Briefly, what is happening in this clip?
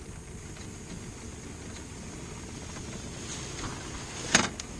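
Small boat's outboard motor idling with a steady low rumble.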